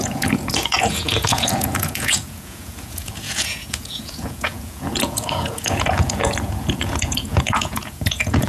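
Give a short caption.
A person biting and chewing soft yellow stingray liver close to the microphone, with wet clicking mouth sounds.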